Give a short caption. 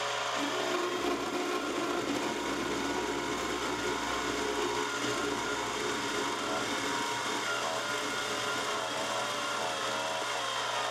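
Chinese mini lathe running steadily, its motor and gears whining, while a parting tool cuts through aluminum round stock.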